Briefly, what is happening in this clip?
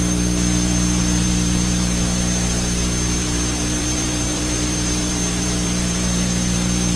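Steady electrical mains hum with an even hiss and a thin high whine: the empty soundtrack of a transferred 1927 silent film.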